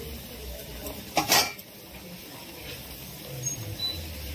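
Jackfruit batter deep-frying in hot oil in a steel wok, with a steady sizzle. About one and a half seconds in, a metal utensil clatters loudly against the pan, and a few lighter knocks follow.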